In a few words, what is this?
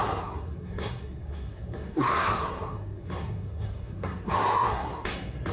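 breathing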